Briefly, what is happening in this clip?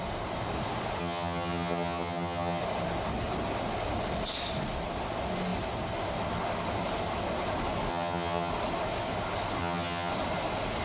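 ED4M electric commuter train running at speed, heard from inside the carriage: a steady rumble of wheels and running gear.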